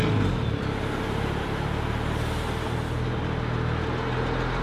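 Three-axle regional coach's engine running as the coach pulls away, fading a little in the first second, then holding a steady low drone.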